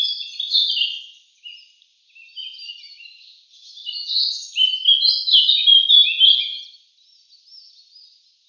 Soundscapes > Nature
A recording of various birds from Macclesfield Forest. Edited using RX11.
birds, field-recording, forest, nature